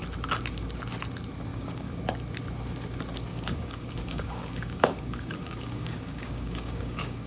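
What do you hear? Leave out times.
Cavalier King Charles spaniel gnawing a chew stick: faint, scattered crunches and clicks of teeth on the chew over a low steady room hum.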